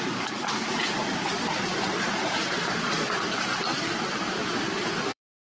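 Steady outdoor background hiss with a few faint scattered clicks, cutting out completely for about half a second near the end.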